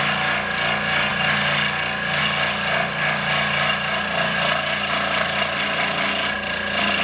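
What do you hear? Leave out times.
Delta 15-inch scroll saw running steadily, its reciprocating blade cutting tight curves through a thick block of pine.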